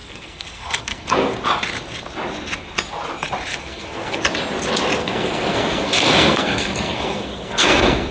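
Hoof knife paring a horse's hoof sole and frog: a run of short scraping cuts and clicks as the blade trims the horn, with two louder, longer strokes in the second half.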